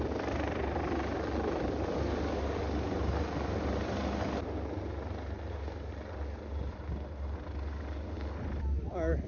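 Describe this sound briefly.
Helicopter flying low overhead, its rotor beating steadily.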